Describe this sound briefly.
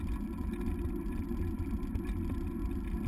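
Dog scooter rolling fast over a dirt trail, its wheel and wind noise picked up by a camera mounted on the handlebars: a loud, steady, muffled rumble.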